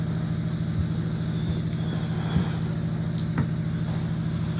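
A steady low mechanical hum, with two soft taps about a second apart partway through.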